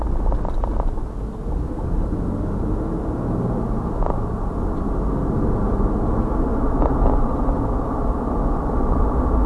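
Berkshire and Eastern freight train rolling past: a steady rumble of wheels on rail, with a few faint clanks.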